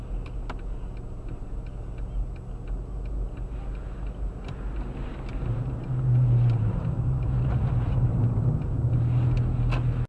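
Car engine and road noise, steady, with light regular ticking over it. It grows louder about five and a half seconds in.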